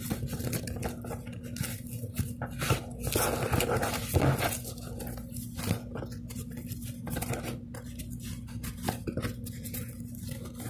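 Tarot cards and their clear plastic holders being handled: scattered rustles and light clicks, with one sharp click about four seconds in, over a faint steady hum.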